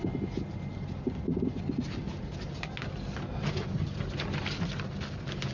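Low room tone with scattered soft knocks and clicks, the loudest a short cluster about a second in, followed by light high-pitched ticks and rustles.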